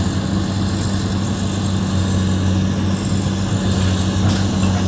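Komatsu PC200 hydraulic excavator's diesel engine running steadily under work, a low even drone.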